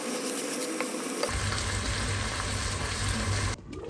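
Food sizzling in a hot pan, a steady frying hiss with a few light clicks, cutting off suddenly near the end.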